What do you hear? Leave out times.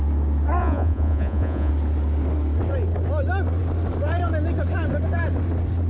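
Outboard motor driving a small plastic boat: a steady low engine hum under water and wind noise.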